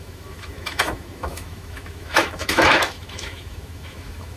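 Paper instruction booklet being handled and its pages turned: a few short rustles, the loudest about three seconds in.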